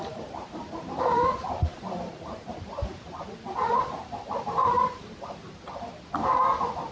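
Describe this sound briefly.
Close-up eating sounds: a mouthful of rice and egg curry being chewed, with soft low clicks and thuds.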